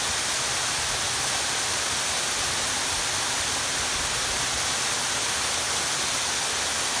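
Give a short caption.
Two-tiered mountain waterfall pouring down a rock face: a steady, even rush of falling water, mostly high hiss, without change.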